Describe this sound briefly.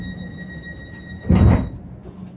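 Interior of a PKP Intercity ED160 (Stadler FLIRT) electric multiple unit: a steady high electrical whine over a low hum.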